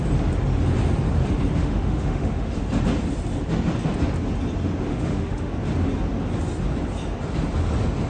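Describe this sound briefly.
R142 subway car running at speed, heard from inside the car: a steady, loud rumble of the wheels on the rails, with scattered clicks over the track.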